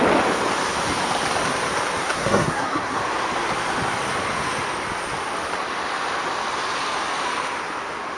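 Wind rushing over the microphone of a scooter riding along, a steady hiss that eases a little near the end.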